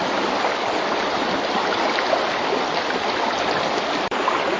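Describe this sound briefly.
A river flowing: a steady rush of water that shifts slightly in tone a few times.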